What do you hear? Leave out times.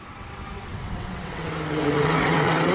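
Citroën C3 Rally2 rally car driven flat out past the roadside in several separate passes, its turbocharged four-cylinder engine climbing in pitch and dropping sharply at each gear change. There is brief tyre squeal in the corners.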